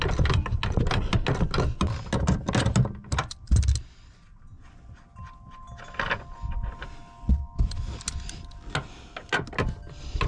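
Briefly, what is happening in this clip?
Hand socket ratchet clicking as it works seat bolts loose from a truck floor.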